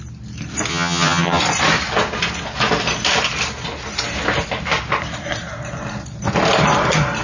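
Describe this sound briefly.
Irregular jangling, rustling and clicking of handled belongings close to a phone microphone, with a few louder knocks.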